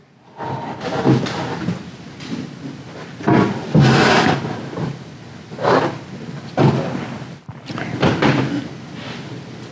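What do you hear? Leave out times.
Matted photo prints being handled and swapped on a display easel: scattered soft knocks, scrapes and rustles of card board.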